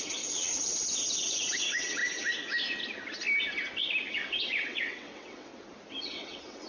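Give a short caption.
Several birds chirping and trilling together, many short calls overlapping.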